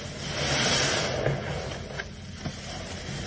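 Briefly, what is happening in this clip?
Large soap-soaked sponge squeezed by gloved hands over a basin of suds, wet squelching with foam crackling.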